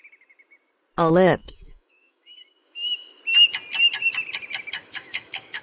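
Nature ambience of insects with birds chirping. From about three and a half seconds in, a fast run of sharp clicks comes in, about six a second.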